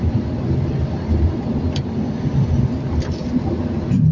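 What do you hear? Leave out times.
Elevator car travelling down its shaft: a loud, steady low rumble from the moving car, with a few faint clicks and knocks along the way.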